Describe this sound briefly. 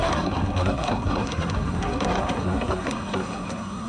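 Inside the enclosed cockpit of the KillaJoule electric streamliner motorcycle: the rumble of rolling on the salt fades as it slows to a stop, leaving a steady electric hum with scattered sharp clicks.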